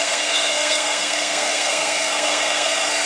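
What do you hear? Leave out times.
CNC router spindle running steadily while its small carving bit cuts a relief pattern into a wooden panel: a continuous whirring whine over the noise of the cut.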